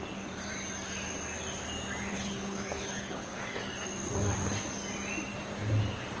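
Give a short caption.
Tropical insects trilling in a steady, high-pitched tone that swells and fades in stretches.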